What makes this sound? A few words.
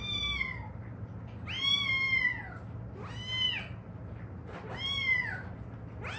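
cat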